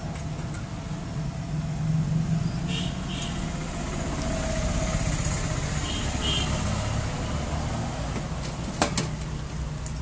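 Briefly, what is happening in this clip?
Street traffic: a steady low engine rumble.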